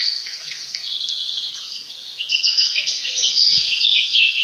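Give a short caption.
Songbirds singing in woodland: rapid, varied high chirping notes.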